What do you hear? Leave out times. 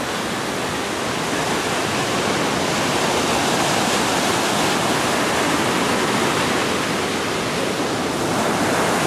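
Ocean surf washing up the shoreline: a steady rush of small breaking waves and foam around the feet.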